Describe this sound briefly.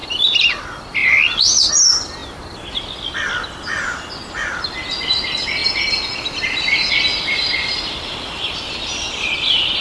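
Small birds chirping and singing.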